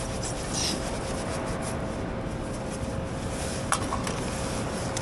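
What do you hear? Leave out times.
Scattered clinks, taps and scrapes of a metal camping cook pot and stove parts being unpacked and handled.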